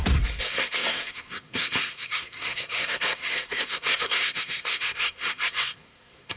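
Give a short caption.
Bristle brush wet with Crep Protect cleaning solution scrubbing a white huarache sneaker in rapid back-and-forth strokes.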